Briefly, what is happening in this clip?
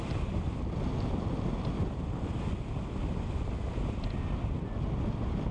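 Strong wind buffeting the microphone: a loud, steady rumble with no let-up.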